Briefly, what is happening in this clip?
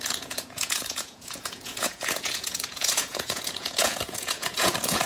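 Foil baseball card pack wrapper crinkling as it is torn and peeled open by hand.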